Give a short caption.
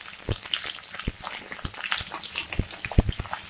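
Peeled pointed gourd (potol) pieces frying in hot oil in a kadai. A few scattered clicks come first.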